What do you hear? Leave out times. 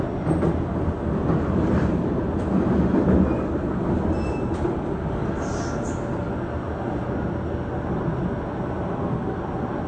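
Steady running noise of a Singapore MRT train heard from inside the car, a rumble of wheels on rail and traction motors.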